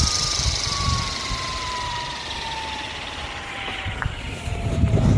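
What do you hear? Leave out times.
SAB Goblin 500 electric RC helicopter spinning down after landing: the brushless motor and main rotor give a whine that falls steadily in pitch, with the rotor's rushing hiss fading as the blades slow.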